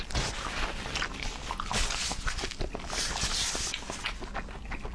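Close-miked wet chewing and lip smacking of raw scallop sashimi, a steady run of small sticky clicks.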